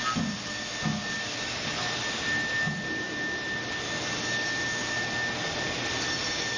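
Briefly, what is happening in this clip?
Five-axis CNC router spindle running while carving a wax mould: a steady high whine over a constant mechanical noise, with a few brief knocks scattered through.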